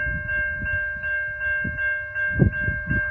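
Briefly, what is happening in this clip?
A freight train approaching behind a steady high-pitched ringing tone and wind buffeting the microphone.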